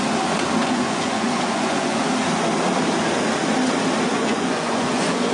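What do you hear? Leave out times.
Steady mechanical background whirr and hiss with scattered light clicks and knocks.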